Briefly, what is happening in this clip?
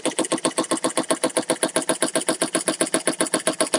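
Model horizontal mill engine powered by a single solenoid running, the solenoid clacking in a fast, even rhythm of clicks.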